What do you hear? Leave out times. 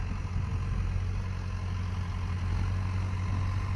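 A Mahindra tractor's diesel engine running under load as it hauls a trolley through flooded mud, with water splashing around the wheels.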